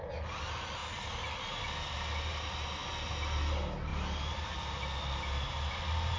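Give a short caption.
Electric drive motors and gearboxes of a radio-controlled tracked excavator whining as it drives.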